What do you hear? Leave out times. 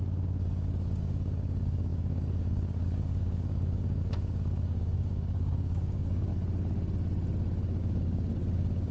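An engine running steadily.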